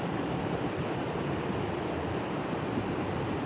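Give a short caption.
Steady rush of creek water pouring over small rock cascades and a low waterfall into a shallow pool, an even, unchanging noise.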